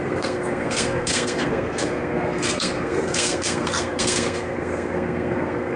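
Close-up eating sounds: a string of short wet clicks and smacks from chewing and lips as fried dried milkfish (daing na bangus) and rice are eaten by hand. They come thickest around the middle, over a steady faint hum.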